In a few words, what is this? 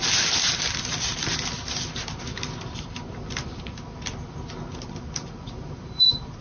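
paper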